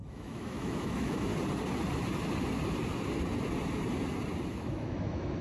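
Ocean surf breaking and washing up a sandy beach: a steady rushing noise that swells up over the first second and then holds.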